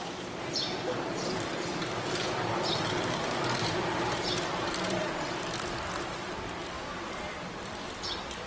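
A pack of track racing bicycles rolling past on the velodrome, their tyres and chains giving a steady whir that swells about two and a half to four and a half seconds in, over indistinct voices and a few short, sharp high sounds.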